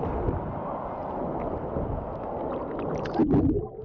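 Water rushing and churning as a big surf-pool wave breaks around a swimmer, with sharp splashes in the last second.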